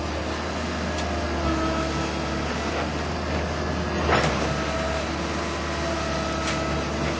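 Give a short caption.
Tracked hydraulic excavator's diesel engine running steadily, with a whine that comes and goes as it works.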